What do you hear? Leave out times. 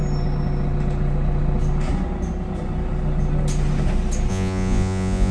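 Solaris Urbino 15 III city bus idling steadily at a stop.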